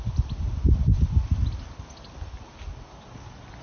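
Irregular low thumps and rumble on a handheld phone's microphone as the person filming moves towards the paintings. The thumps die away about halfway through, leaving only faint light ticks.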